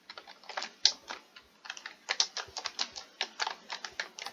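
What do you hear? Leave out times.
Typing on a computer keyboard in quick runs of keystrokes.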